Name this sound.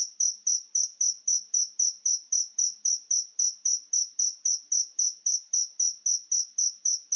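cricket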